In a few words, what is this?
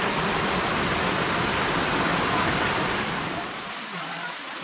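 stream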